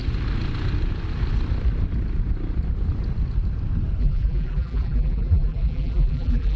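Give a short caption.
Boeing Stearman biplane's radial engine running at taxi power, propeller turning, as the aircraft taxis past.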